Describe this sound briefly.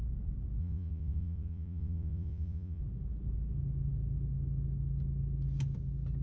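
Truck's diesel engine running at low speed, heard from inside the cab, a steady low drone with a few sharp clicks.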